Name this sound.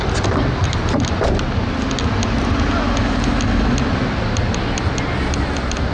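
rumble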